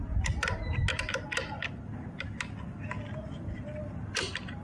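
Pliers clicking against the metal mirror stem and its nut on a motorcycle handlebar mount as the nut is worked loose: a run of sharp metallic clicks, a cluster in the first two seconds and a few more near the end.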